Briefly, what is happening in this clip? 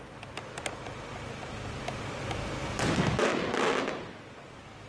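Aerial firework shells from St. Mary Fireworks of Malta bursting.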